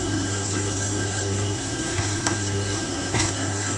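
Singer 331K4 industrial sewing machine with its motor running in a steady low hum, broken by a few separate sharp clicks from the machine.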